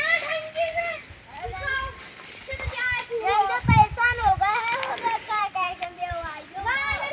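Children's high-pitched voices calling out and chattering almost without pause, with no clear words. There is a short low thump about four seconds in.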